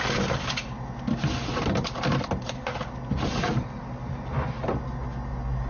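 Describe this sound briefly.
Plastic food containers clattering and rustling as they are taken out of an open refrigerator, with close handling noise and many sharp clicks over a steady low hum.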